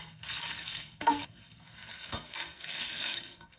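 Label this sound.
spatula in pan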